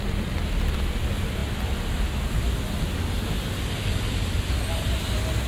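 Street ambience in light rain: a steady hiss of rain and of traffic on wet roads over a low rumble of passing vehicles.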